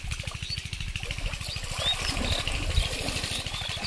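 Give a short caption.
Shallow water sloshing and trickling as a cast net and its rope are drawn in by a man wading in the water. Small birds chirp now and then over a steady low rumble.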